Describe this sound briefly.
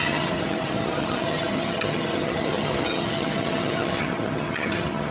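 Steady low hum of a hushed city, with a faint constant tone and a few scattered sharp clicks.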